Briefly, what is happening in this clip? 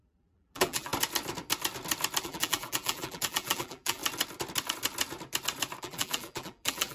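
Brother Charger 11 manual portable typewriter being typed on.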